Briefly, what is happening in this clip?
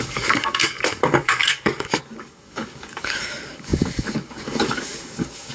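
Handling noise as a camera is picked up and moved by hand.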